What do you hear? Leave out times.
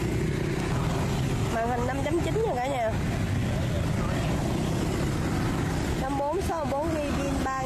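Steady low rumble of motor-vehicle engines and street traffic, with voices talking on and off over it.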